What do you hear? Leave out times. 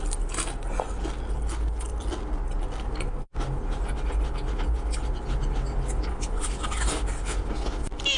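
Close-miked crunching bites and chewing of crispy fried food over a steady low hum.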